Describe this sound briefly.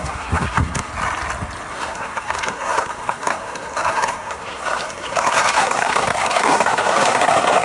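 Skateboard wheels rolling over asphalt: a steady rough rolling noise with scattered small clicks and rattles.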